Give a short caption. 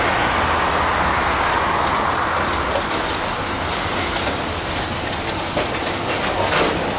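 High-reach demolition excavator's diesel engine running under a steady patter and rumble of crushed concrete and rubble falling from the building.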